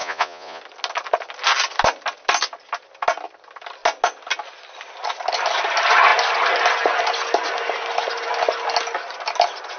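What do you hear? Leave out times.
Scattered metallic clinks and knocks of steel tyre levers and bars working against a steel wheel rim as a large tractor tyre is levered off by hand.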